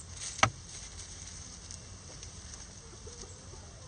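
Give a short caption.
Bantam chickens clucking softly now and then over a steady low rumble.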